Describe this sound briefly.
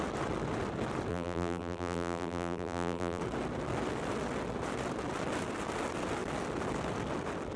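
KTM Duke 200's single-cylinder engine through an Akrapovic-branded aftermarket muffler, first heard riding along under wind noise.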